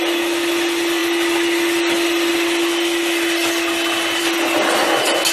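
Electric hand mixer running steadily at one speed, its beaters whirring in a bowl of liquid dessert mixture, with a few light clicks near the end.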